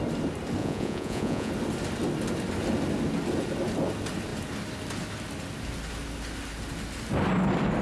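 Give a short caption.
Thunder rumbling over steady rain.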